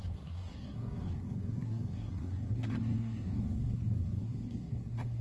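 1990 Tamiya Toyota Hi-Lux Monster Racer RC truck's electric motor and drivetrain running as it drives up over pavement and concrete, a steady low hum with a few sharp clicks.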